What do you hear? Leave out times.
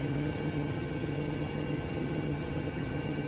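Jet airliner cabin noise during the takeoff roll and initial climb: engines running at takeoff thrust, with a steady whine of several tones over a heavy low rumble.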